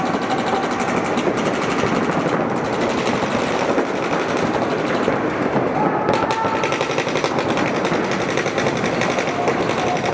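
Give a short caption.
Paintball markers firing in rapid, nearly continuous strings from several players at once, the shots overlapping into a dense clatter, with voices shouting over it.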